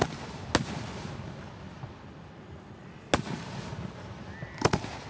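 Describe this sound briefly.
Aerial fireworks bursting overhead: dozens of sharp bangs in quick, irregular succession, with crackling between them.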